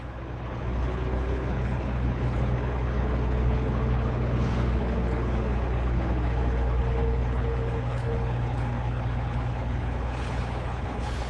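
Steady low drone of a nearby truck's diesel engine running, growing louder about half a second in, with a faint whine that rises and falls near the middle.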